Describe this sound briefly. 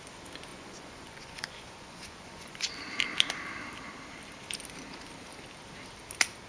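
Rubber boot being worked by hand onto a small plastic door courtesy-light switch: a few light clicks and a soft rubbing of rubber on plastic.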